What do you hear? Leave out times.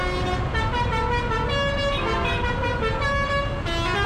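Heavy diesel engines idling in a steady low rumble.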